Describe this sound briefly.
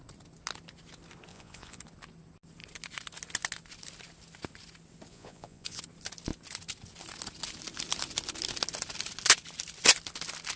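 Clear plastic jewelry bags and bubble wrap being handled and folded for packing: crinkling and crackling with many sharp clicks.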